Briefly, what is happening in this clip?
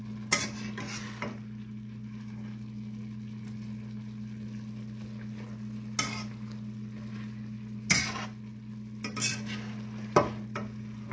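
Shrimp, bell pepper and onion frying in butter in a stainless steel pan, sizzling steadily.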